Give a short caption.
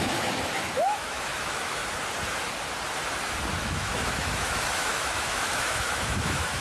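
Heavy rain pouring down in strong gusting wind, with gusts buffeting the microphone now and then.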